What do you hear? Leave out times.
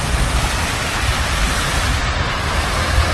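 Steady rushing outdoor noise of fountain jets and road traffic, with a low wind rumble on the microphone.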